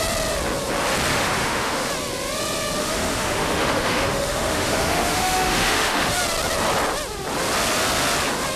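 Small FPV racing quadcopter's brushless motors and propellers, heard from a camera mounted on the craft: a buzzing whine whose pitch rises and falls with the throttle, over heavy wind and propeller rush. The whine drops away briefly about seven seconds in, as the throttle is cut.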